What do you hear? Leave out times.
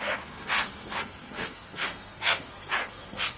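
Wooden sand-casting moulding flask being handled.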